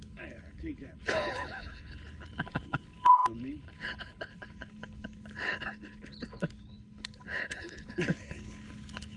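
A single short, loud steady beep about three seconds in, a censor bleep dubbed over one word, amid people talking.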